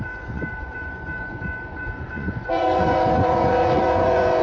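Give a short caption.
Union Pacific freight locomotive's multi-chime air horn.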